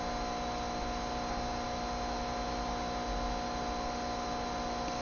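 Steady electrical hum: several constant tones over a low rumble.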